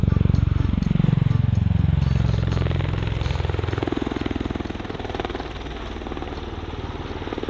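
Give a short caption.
MV-22 Osprey tiltrotor passing slowly with its nacelles tilted up, giving the deep, rhythmic thump of its two large proprotors.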